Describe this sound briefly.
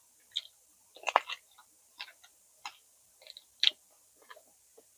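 Close-miked chewing of roasted vegetables: irregular wet mouth clicks and smacks.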